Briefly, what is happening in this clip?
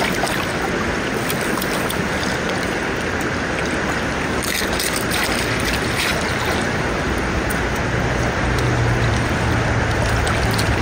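Steady rush of a shallow river flowing over its stony bed, with small splashes now and then from a wading angler playing and netting a trout.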